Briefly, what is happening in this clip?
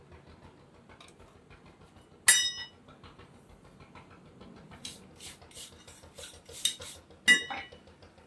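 Steel parts of a truck clutch disc and hand tools clinking and tapping against each other, irregular and ringing.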